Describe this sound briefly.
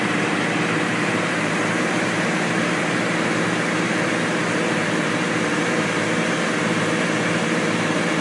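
Heavy diesel engines running steadily under load as a farm tractor tows a motor grader through mud on a cable.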